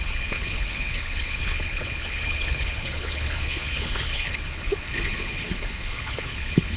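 Underwater ambience: a muffled low water rumble with scattered small clicks and a faint steady high tone, and a short gurgle near the end.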